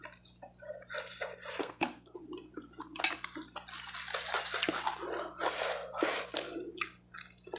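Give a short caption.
Water splashing and dripping as a wet head of lettuce is lifted out of a metal pot of water, with crisp rustling as a leaf is broken off.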